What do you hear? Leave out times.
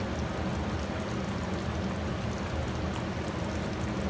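Pork simmering in adobo sauce in a pan, a steady bubbling with a low hum underneath, and a few light knocks from a wooden spatula.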